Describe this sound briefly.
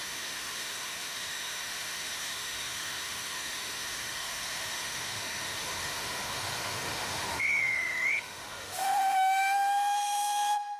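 Beyer Peacock narrow-gauge steam tank locomotive 'The Earl' standing with steam hissing steadily.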